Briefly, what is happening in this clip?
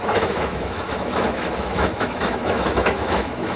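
Whirlpool Duet WFW97HEDC front-loading washer tumbling a load of towels in rinse water during the first rinse: wet towels sloshing and splashing in the turning drum.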